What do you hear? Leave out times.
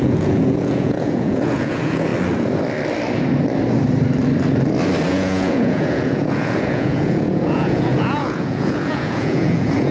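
A pack of dirt-track racing motorcycles lapping a tight indoor flat track, several engines overlapping and revving up and down without a break, inside a large arched hall.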